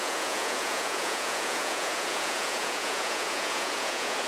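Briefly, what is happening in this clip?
Rushing floodwater of a rain-swollen creek pouring over limestone falls and rapids, a loud, steady rush of water.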